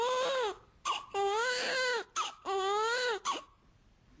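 Newborn baby crying: three wails, each arching in pitch, with a sharp gasp for breath between them. The crying stops near the end.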